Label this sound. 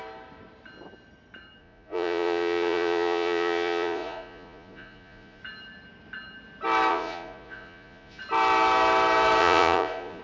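train horn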